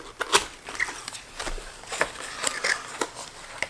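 Cardboard product box being opened by hand: the lid and flaps scrape and rustle, with a scatter of sharp cardboard clicks and taps, the strongest about half a second in.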